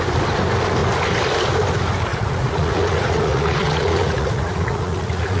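Small waves washing against shoreline rocks, swelling twice into a brighter splash, about a second in and again about three and a half seconds in, over a steady rumble of wind on the microphone.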